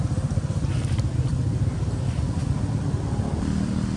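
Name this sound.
engine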